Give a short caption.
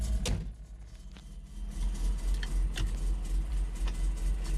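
1971 Mazda Cosmo Sport's twin-rotor Wankel rotary engine running.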